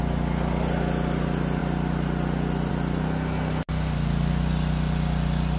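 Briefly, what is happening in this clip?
Tracked walk-behind trencher running, its small gas engine held at a steady high speed while it digs.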